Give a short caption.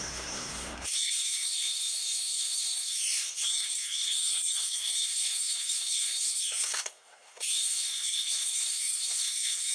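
Handheld electric planer running, a loud high whine whose pitch wavers as it cuts along a sassafras paddle shaft, stopping and starting again several times. Before it starts there are a few light knocks and clicks.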